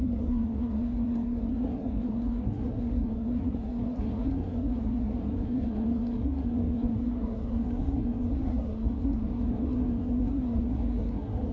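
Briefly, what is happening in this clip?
Car cruising at highway speed, heard from inside the cabin.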